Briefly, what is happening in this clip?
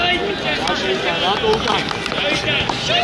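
Young footballers' voices shouting and calling across an outdoor pitch during a match, with a few sharp knocks among them.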